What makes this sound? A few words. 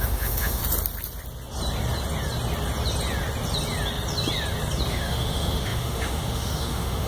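duck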